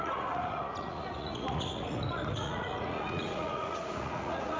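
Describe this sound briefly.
A basketball being dribbled on a hardwood gym floor, the bounces echoing in a large hall, with indistinct voices throughout.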